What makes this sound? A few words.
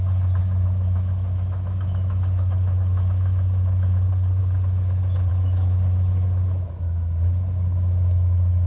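diesel engine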